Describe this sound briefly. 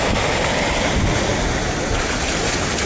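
Steady rush of flowing river water with wind on the microphone, and a dog splashing as it wades out of the shallows.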